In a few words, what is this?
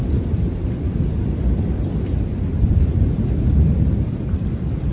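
thunder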